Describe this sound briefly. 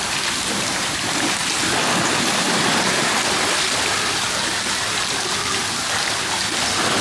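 Pool water splashing and churning as two polar bear cubs wrestle in it.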